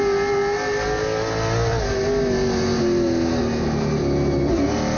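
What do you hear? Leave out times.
Late model stock car's V8 engine heard from inside the cockpit while racing, its pitch climbing and falling over and over as it accelerates and lifts.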